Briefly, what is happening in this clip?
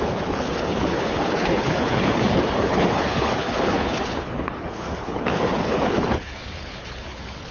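Skis sliding fast over sand with wind noise on the microphone.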